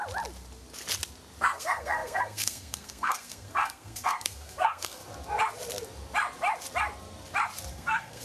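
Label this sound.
dog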